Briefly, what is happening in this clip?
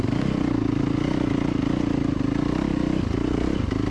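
Yamaha YZ450FX dirt bike's single-cylinder four-stroke engine running steadily as the bike rides along a trail, heard close from on board.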